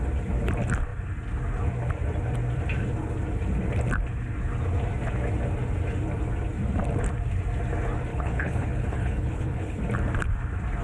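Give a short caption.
Kenmore dishwasher in its wash phase, heard from inside the tub: the wash pump runs with a steady low hum while the bottom spray arm sprays water against the dishes and racks, with scattered small ticks of water hitting.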